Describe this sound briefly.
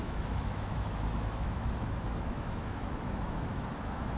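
Steady road traffic noise from passing cars.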